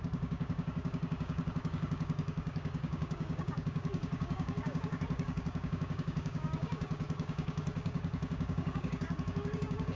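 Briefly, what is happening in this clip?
Outrigger boat's inboard engine running steadily at constant speed under way, a fast even putter.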